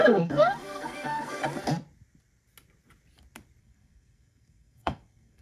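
LabelRange BT320 thermal label printer feeding out and printing a 4x6 shipping label. Its motor gives a whine that rises and then steps between pitches for about two seconds. A single sharp click comes near the end.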